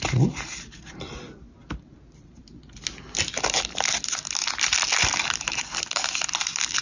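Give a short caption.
Foil wrapper of a sealed 1993 Donruss baseball card pack being crinkled and torn open by hand.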